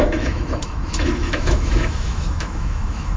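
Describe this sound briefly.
Portable propane radiant heater being handled and its control knob worked: a string of irregular sharp clicks and knocks with some rubbing, over a low steady rumble.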